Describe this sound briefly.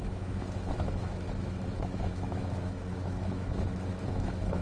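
EGO Power+ LM2135SP 56 V battery self-propelled lawn mower running and cutting grass: a steady electric-motor hum under the rough rush of the blade going through the grass.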